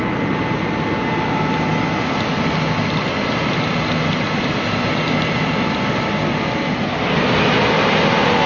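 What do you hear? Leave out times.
Case IH combines driving past, their diesel engines running steadily with a high whine over the engine note.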